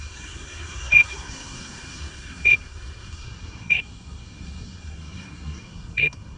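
Four short beeps from an RC transmitter, all at the same pitch and unevenly spaced, each clearly louder than the rest. Under them runs the faint, wavering whine of the E-flite Timber's electric motor in flight.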